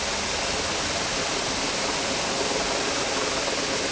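Revson Fountain's ring of water jets spraying and splashing back into its basin: a steady, even rush of falling water.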